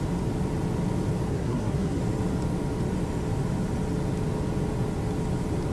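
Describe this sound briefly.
Steady low rumble of a car running, heard from inside the cabin, with a faint steady hum.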